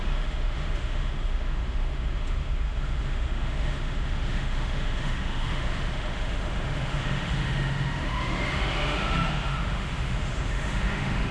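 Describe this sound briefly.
Steady low rumble of a car's engine and road noise heard from inside the cabin while driving slowly in street traffic.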